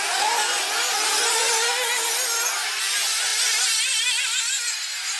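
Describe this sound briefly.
Several radio-controlled racing buggies' motors revving and whining as they race, the pitch rising and falling as they accelerate and brake.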